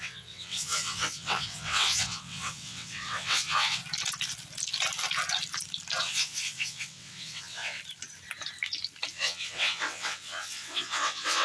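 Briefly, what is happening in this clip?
Fish pieces sizzling and crackling in hot oil in a wok.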